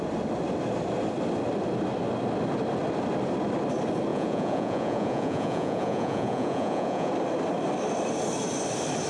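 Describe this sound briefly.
Older MBTA Orange Line subway train of Hawker Siddeley-built cars running past the platform.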